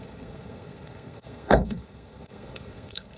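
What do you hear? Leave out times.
Sauce bottles set down on a wooden cutting board.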